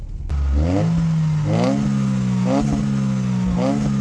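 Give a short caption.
Mercedes SLK230's supercharged M111 four-cylinder engine running steadily.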